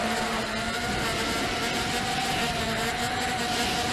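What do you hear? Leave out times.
Brushless motors and propellers of a ZMR FPV quadcopter whining in flight, the pitch wavering up and down with throttle, with wind rush on the onboard camera's microphone.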